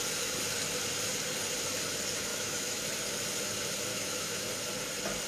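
Pots cooking on a lit gas hob: a steady hiss with an even low hum.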